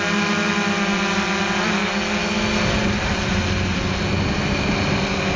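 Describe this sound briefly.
DJI Flame Wheel F550 hexacopter's brushless motors and propellers whining steadily, heard from a camera on the craft itself, the pitch drifting up and down as the throttle changes.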